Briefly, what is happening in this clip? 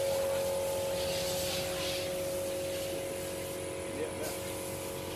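A steady engine or motor hum held at a constant speed.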